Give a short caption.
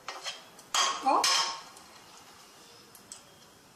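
Steel perforated spoon stirring and scraping whole spices in hot oil in a nonstick kadai.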